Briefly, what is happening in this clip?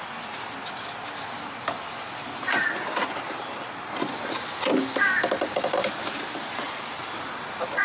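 Metal license plate in a plastic frame knocking and clicking against a car's trunk lid as it is fitted by hand.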